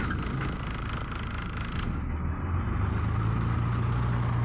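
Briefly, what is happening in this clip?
Mercedes-Benz O405 city bus's diesel engine running as the bus drives along, heard from inside the passenger cabin; a steady low drone whose pitch shifts a few times.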